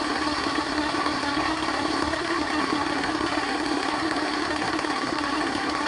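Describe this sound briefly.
8mm film projector running: a steady, unchanging mechanical whirr.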